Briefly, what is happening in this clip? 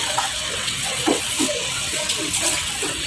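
Scattered faint clicks and crunches of people eating pani puri, cracking the crisp hollow puris and dipping them into bowls of spiced water, over a steady faint hiss.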